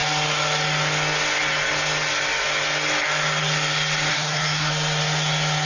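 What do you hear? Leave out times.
Handheld percussion massage gun running with a steady motor buzz, pressed against a person's upper back and neck.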